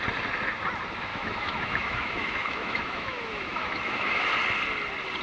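Small sea waves lapping and sloshing around a camera held at the water's surface, a steady watery hiss.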